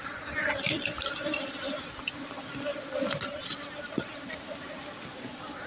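Steady high-pitched insect chorus droning continuously, with a few faint short chirps and ticks over it.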